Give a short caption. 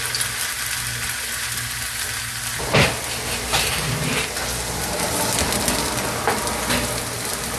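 Oil sizzling steadily in a nonstick griddle pan as red-sauce-dipped tortillas fry into folded enchiladas.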